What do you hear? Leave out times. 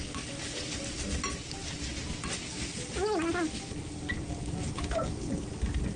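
Two metal spoons scraping and chopping rice through thick sauce in a shallow pan over a portable gas burner, with the sauce sizzling as fried rice is stir-fried; many small clicks of spoon on pan.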